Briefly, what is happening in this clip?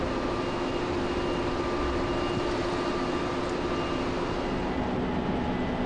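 Steady industrial noise of shipyard machinery, a constant rumble with several steady humming tones over it.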